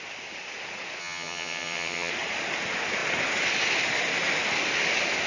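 Rushing water of a waterfall and its rocky stream, a steady rush that grows gradually louder over the first few seconds, then holds.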